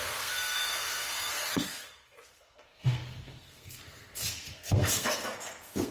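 A steady scraping, rubbing noise lasting about two seconds that ends in a sharp knock, followed after a short pause by a series of irregular bumps and thumps.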